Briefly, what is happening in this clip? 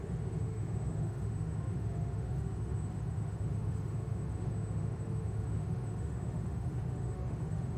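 Airliner engines heard from inside the cabin during taxi.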